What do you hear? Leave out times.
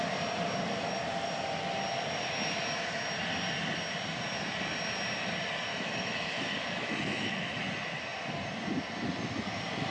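Gulfstream G650 twin turbofan jet engines whining steadily as the jet taxis and turns onto the runway.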